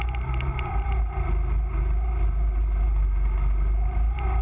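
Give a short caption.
Honda 250cc quad's single-cylinder engine running as it is ridden, the pitch rising and falling with the throttle, under heavy wind rumble on the microphone.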